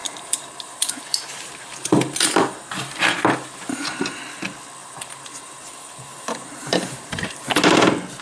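Small metal lighter cases and parts being handled and set down on a rubber bench mat: scattered light clicks and taps, with a few louder knocks about two and three seconds in and a brief louder burst of handling noise near the end.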